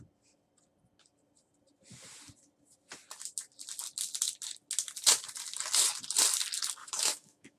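Plastic trading-card pack wrapper being torn open and crinkled. A brief rustle comes first, then from about three seconds in a run of quick, irregular crinkling strokes, which stops shortly before the end.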